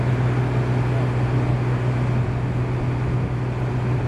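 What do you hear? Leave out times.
Small engine running at a steady, constant speed, an even drone with no change in pitch.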